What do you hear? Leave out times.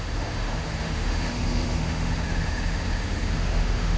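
A vehicle engine idling.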